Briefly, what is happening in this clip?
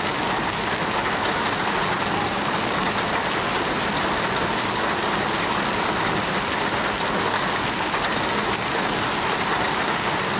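Large hailstones mixed with rain pelting a paved road: a steady, dense clatter and hiss of countless impacts.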